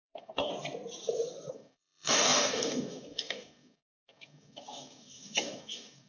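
Hand tools and small parts being handled during work on a motorcycle engine: one loud sharp clack about two seconds in that fades over about a second, among a few light clicks.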